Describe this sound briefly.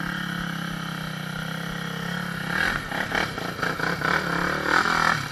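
Sport ATV engine revving hard as the quad claws up a muddy bank.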